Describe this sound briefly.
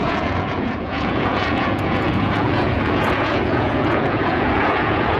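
F-15 Eagle fighter jet's twin turbofan engines, loud and continuous as the jet manoeuvres overhead.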